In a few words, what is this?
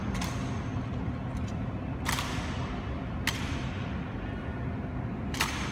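rifle drill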